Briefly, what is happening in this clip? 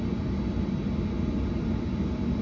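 Airliner's jet engines running at taxi idle, heard from inside the cabin: a steady low rumble with a faint, constant high whine.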